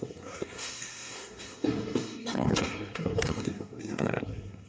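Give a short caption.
A few sharp clicks and knocks.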